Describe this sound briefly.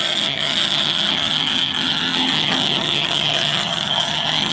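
Honda TRX450R quad's single-cylinder four-stroke engine revving up and down again and again as it is ridden hard, its pitch rising and falling in quick sweeps, over a steady high hiss.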